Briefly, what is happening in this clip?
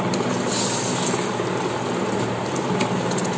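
Wooden spatula stirring chicken gravy in an electric rice cooker's inner pot, scraping and tapping against the pot several times over a steady sizzling, bubbling hiss as the chicken cooks.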